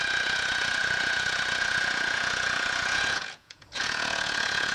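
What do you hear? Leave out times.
Chicago Electric 1/4 in. 18-volt cordless impact driver hammering a rusty 3/8 in. by 4 in. lag screw into the edge of a 2x4 through a socket.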